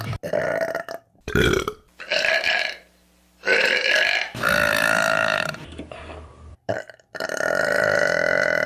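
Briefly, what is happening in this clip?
A woman burping over and over: more than a dozen burps, some short and some long and drawn out, with brief pauses between them.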